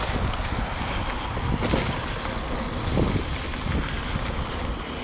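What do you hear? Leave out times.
Wind rushing over a GoPro action camera's microphone during a mountain bike ride on dirt singletrack, mixed with tyre noise and knocks from the bike.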